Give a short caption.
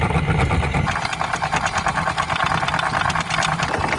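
Powered anchor windlass running on a sailboat's bow, hauling the anchor chain aboard over its gypsy with a fast rhythmic clatter of links over a motor hum. The windlass is working after being troubleshot and fixed.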